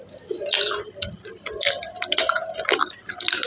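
Close-miked chewing of a samosa, with wet mouth clicks and smacks coming irregularly, about five sharp ones, the loudest about half a second in.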